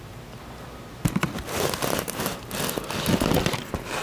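Crinkling and crackling handling noise, an irregular run of sharp clicks starting about a second in.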